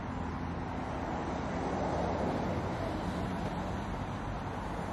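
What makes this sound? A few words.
traffic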